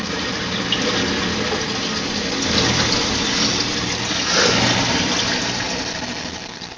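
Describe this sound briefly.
Aquarium water running and splashing steadily, with a low steady hum underneath.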